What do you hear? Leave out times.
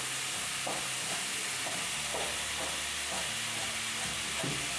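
Onion frying in olive oil in a pan, a steady sizzle, with irregular knocks of a chef's knife chopping cilantro on a wooden cutting board.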